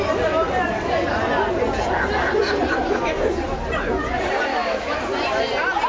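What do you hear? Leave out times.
A street crowd of girls and young women chattering, many voices talking over one another at once.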